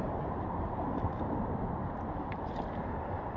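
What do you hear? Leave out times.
Steady rushing background noise on the water beneath a highway bridge, with a few faint clicks.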